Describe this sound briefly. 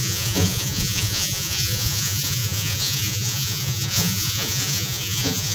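Onion-tomato masala with ground spices sizzling steadily in hot oil in a nonstick pan while a silicone spatula stirs it, the spice paste frying down.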